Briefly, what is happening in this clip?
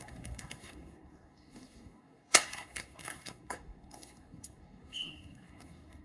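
Metal fork and spoon scraping and clicking on a wooden serving board and against each other while grilled fish is pulled off the bone.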